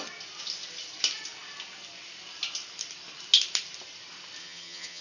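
Battered green chilies deep-frying in hot oil in an aluminium kadai: a low sizzle with scattered sharp pops and crackles, the loudest a pair of pops a little under three and a half seconds in.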